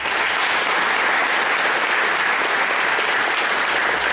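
Crowd applauding steadily, a dense patter of many hands clapping that starts suddenly and fades near the end.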